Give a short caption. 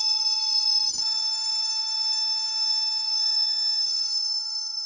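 Giant forest cicada (Pycna semiclara) calling.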